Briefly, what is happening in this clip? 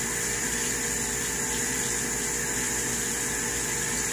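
Terrarium waterfall running, water trickling and splashing steadily, with a steady hum underneath.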